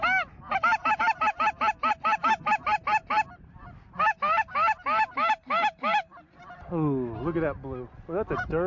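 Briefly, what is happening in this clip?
Goose calling.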